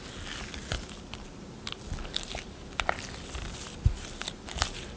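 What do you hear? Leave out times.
A spatula mixing fresh cream into mashed steamed sweet potato in a glass bowl.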